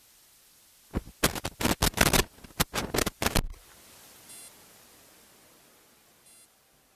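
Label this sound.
static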